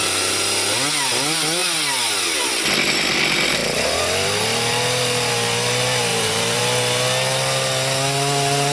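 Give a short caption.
Stihl chainsaw mounted in an Alaskan chainsaw mill, ripping lengthwise through a cherry log at full throttle to cut a board. The engine note holds steady under load and dips in pitch briefly several times as the cut bogs it, each time recovering.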